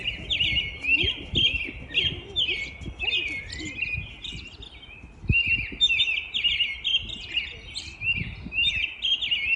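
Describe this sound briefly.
Small birds chirping rapidly and continuously in short repeated notes.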